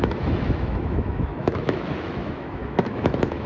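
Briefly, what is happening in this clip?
Fireworks display going off: sharp bangs and crackles that come in clusters, a few at a time.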